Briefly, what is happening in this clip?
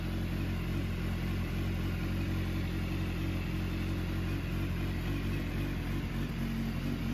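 BMW S1000RR's inline-four engine, breathing through an Akrapovic full exhaust system, fires up and idles steadily.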